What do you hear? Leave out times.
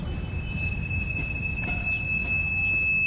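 Freight train's open-top cars rolling past, wheels rumbling on the rails.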